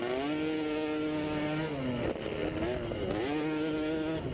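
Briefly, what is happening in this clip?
Apex 90cc mini quad engine revving up and down over and over as the throttle is opened and closed around a dirt race track.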